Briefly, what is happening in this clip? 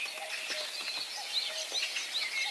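Outdoor chorus of many birds chirping and calling.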